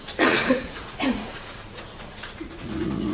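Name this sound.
cough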